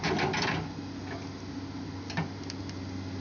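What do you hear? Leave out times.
Komatsu wheeled excavator's diesel engine running steadily as its bucket shifts a buried tractor out of mud and debris.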